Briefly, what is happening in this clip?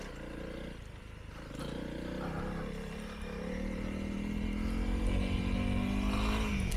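Honda CRF300L's single-cylinder four-stroke engine pulling the bike along a rough, stony trail.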